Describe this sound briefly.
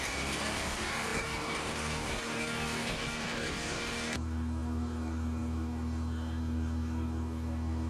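Self-launching glider's retractable propeller engine running at full power for the takeoff.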